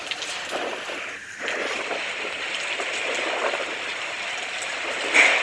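Steady rushing noise of heavy cyclone rain and wind, with a brief louder burst near the end.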